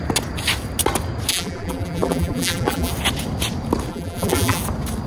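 Tennis ball struck back and forth with rackets in a quick volley rally: sharp pops with a brief ring, the three loudest about a second and a half to two seconds apart, with fainter knocks between them.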